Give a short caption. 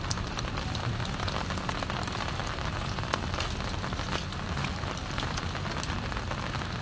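Steady rain falling, a dense hiss with many sharp drop impacts.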